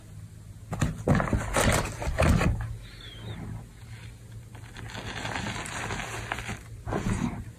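Hands squeezing and crushing a heap of crumbled gym chalk: a quick run of crisp crunches about a second in, then softer powdery rustling, with one more crunch near the end.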